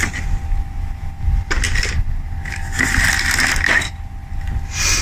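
Plastic-wrapped toy parts in a cardboard box being handled: crinkling, rustling plastic in several short bursts, with a sharp tap about three and a half seconds in.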